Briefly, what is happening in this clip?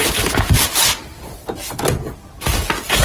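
Plastic embroidery hoop being unclipped and lifted off an embroidery machine's arm.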